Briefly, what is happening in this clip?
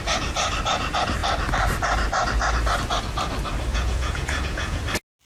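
Domestic cat panting with its mouth open.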